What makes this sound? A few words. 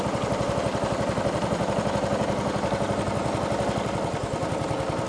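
boat engine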